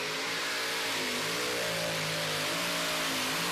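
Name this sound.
tractor engine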